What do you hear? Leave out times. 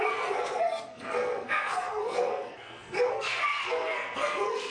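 Several shelter dogs barking in their kennels, the barks overlapping with hardly a break.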